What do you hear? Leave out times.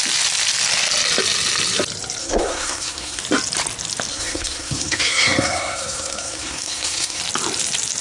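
Pangas fish frying in hot oil.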